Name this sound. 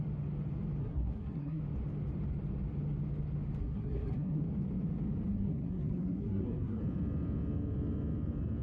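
jet engine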